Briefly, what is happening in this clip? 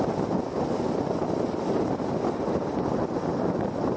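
Steady road noise of a car cruising at highway speed: an even rush of tyres on the pavement and wind, with no change in level.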